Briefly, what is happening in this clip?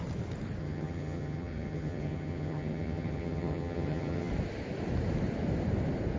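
Ocean surf breaking and washing over the shallows in a steady rush of foam.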